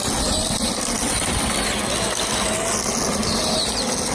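Razor Power Rider 360 electric ride-on trike running, its motor giving a faint wavering whine over the rumble of its wheels rolling on asphalt.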